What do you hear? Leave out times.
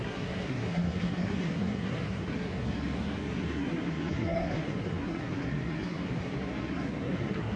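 The 1993 Sanos S215 city bus's MAN D2866UH 240 hp diesel engine and ZF Ecomat automatic gearbox, heard from inside the cabin.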